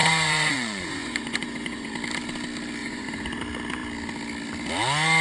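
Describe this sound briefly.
Petrol Stihl chainsaw revved up and down in a series of throttle blips, settling between them to a steady idle.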